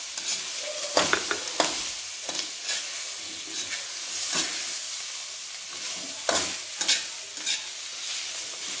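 Chopped carrots and chicken sizzling in oil in a metal wok, with a steady frying hiss. A metal spatula scrapes and clinks against the pan at irregular moments as the food is stirred.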